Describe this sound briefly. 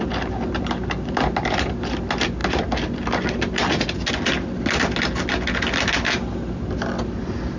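Small parts of a model jet's retractable landing-gear unit being handled and fitted by hand: irregular light clicks, taps and short scrapes, coming in quick clusters with brief pauses.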